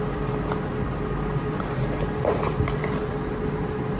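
A paper sticker being peeled off a glossy sticker sheet, with faint ticks of paper handling and one sharp tap about two and a half seconds in.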